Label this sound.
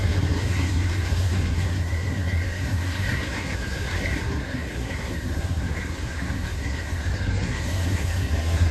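passenger train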